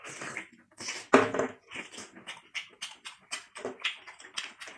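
Wet chewing and lip-smacking of a person eating abalone: irregular sticky clicks and slurps, several a second, with a louder slurp about a second in.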